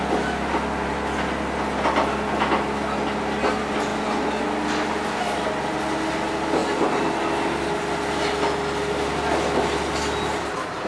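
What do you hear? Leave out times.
Diesel railcar's engine running steadily under power, with scattered clicks from the wheels over rail joints.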